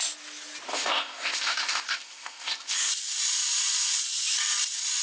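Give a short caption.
A run of light clicks and knocks.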